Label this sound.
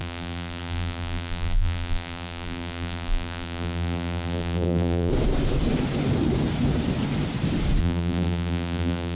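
rain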